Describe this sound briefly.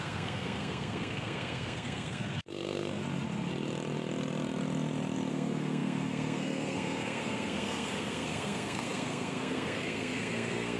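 Motorcycle engines of a passing convoy of riders.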